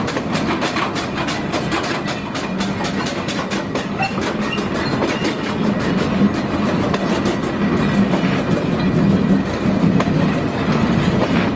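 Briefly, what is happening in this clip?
Open freight wagons of an engineering train rolling past, their wheels rumbling steadily on the rails.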